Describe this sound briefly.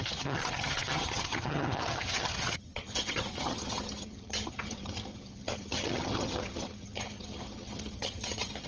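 Blocks of gym chalk squeezed and crushed by hand: dense crunching and crackling as the chalk breaks apart and crumbles into powder.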